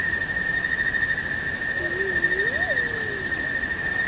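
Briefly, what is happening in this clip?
Steady, high-pitched insect trill, like a chorus of crickets, running unbroken.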